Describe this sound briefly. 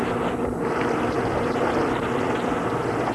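Small fishing boat's engine running with a steady hum.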